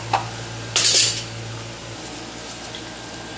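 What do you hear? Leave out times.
A metal spatula scraping and clattering against an aluminium wok in irregular bouts as chicken pieces in a thick sauce are stirred, over a steady sizzle of the cooking sauce.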